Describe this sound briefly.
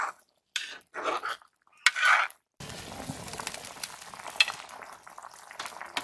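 Metal spatula scraping and clinking against a metal wok as fried fish are tipped in from a steel plate and stirred into the curry, with a few louder scrapes.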